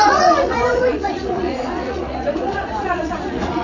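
A young child's voice, high-pitched just after the start, then continued babble and chatter of voices with no clear words.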